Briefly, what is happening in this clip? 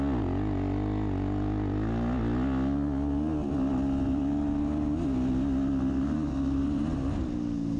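Dirt bike engine ridden hard, its pitch rising and falling over and over as the throttle is opened and closed through the gears.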